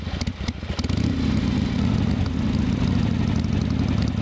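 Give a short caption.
1972 Harley-Davidson Sportster XLCH's Ironhead V-twin running just after a kick start, held around 1000 rpm to warm up.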